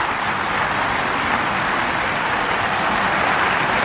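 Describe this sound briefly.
Members of parliament applauding.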